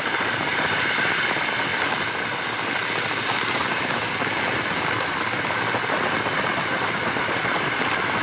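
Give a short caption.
Motorized rail skate, a small engine-driven rail trolley, running along the track.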